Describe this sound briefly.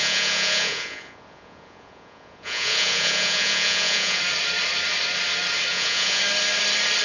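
Small geared DC motors of a two-wheeled Raspberry Pi rover whirring as they drive its wheels, a steady whine with a hiss over it that shifts pitch in steps as the motors change speed.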